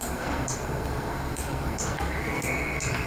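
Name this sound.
computer mouse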